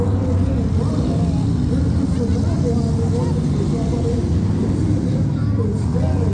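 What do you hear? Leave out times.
Many demolition derby cars' engines running and revving together, with pitches gliding up and down. Crowd voices sound over them.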